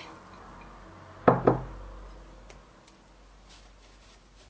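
A metal spoon knocking against a bowl while scooping out a sticky muesli-bar mixture: a tap at the start, then two loud knocks in quick succession about one and a half seconds in, with faint scraping ticks after.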